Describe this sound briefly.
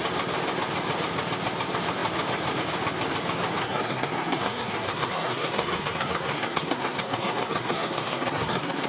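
Grain bin sweep auger running: a loud, steady mechanical noise with a fine rattle that does not change.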